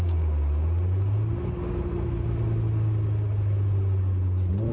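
Turbocharged flat-four engine of a modified 2015 Subaru WRX, with aftermarket headers, J-pipe and cat-back exhaust, heard from inside the cabin while driving: a loud, steady low drone. The note dips briefly about one and a half seconds in, then picks back up, and a short rising note comes just before the end.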